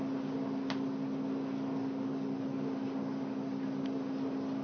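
A steady machine hum with one even tone, like a fan or other running appliance, and a single sharp click about half a second in.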